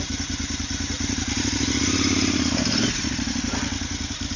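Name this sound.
motorcycle engine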